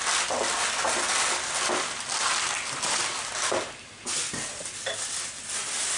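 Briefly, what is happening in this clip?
Baking paper rustling and crinkling as hands fold it over and press it down in a pan, with irregular sharp crackles.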